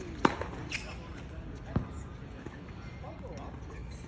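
Tennis ball struck by rackets in a practice rally: two sharp hits about a second and a half apart.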